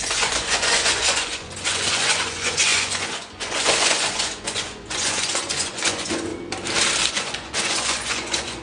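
Aluminium foil crinkling and rustling in repeated bursts as it is pressed over the rim of a cooking pot to seal it.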